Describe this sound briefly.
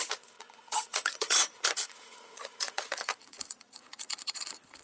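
Hand tools and metal parts of an old electric motor being handled on a workbench: scattered clicks, taps and light scraping as a screwdriver works inside the motor's capacitor box.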